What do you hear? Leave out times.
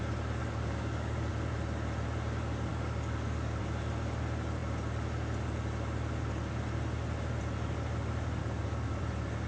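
A vehicle engine running steadily: an even low rumble under a constant hiss, with no change in pitch or level.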